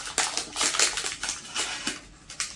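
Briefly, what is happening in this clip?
Shiny foil candy wrapper crinkling and crackling as it is handled and opened.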